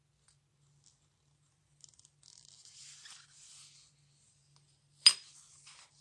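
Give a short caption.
Small metal parts of a 1930 Junghans wristwatch being worked apart by hand.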